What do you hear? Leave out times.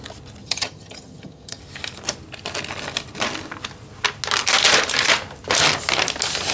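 Unboxing handling of a laptop's cardboard box and paper packaging.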